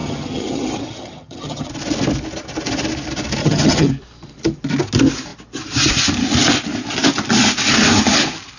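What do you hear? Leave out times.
Handling noise: a cardboard case scraping as it is slid off a stack of shrink-wrapped boxes, with plastic wrap rustling in irregular bursts and short pauses.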